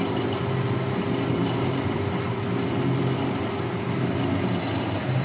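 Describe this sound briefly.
Metal lathe running steadily while machining a piston, its motor and gearing giving a constant mechanical hum.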